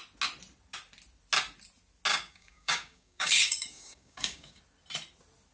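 Screwdrivers clinking and scraping against the shaft parts of a VAZ-2109 gearbox as the bearing is pried off: about ten sharp, irregular metal clicks, the loudest a little past the middle.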